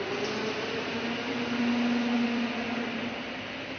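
Wood CNC router's axis motors whining as the spindle is jogged across the table from the DSP handheld controller. The pitch rises in the first half-second as it speeds up, and the tone is loudest around the middle, over a steady hiss.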